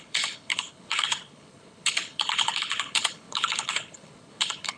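Computer keyboard typing in quick runs of keystrokes, with two short pauses between the runs.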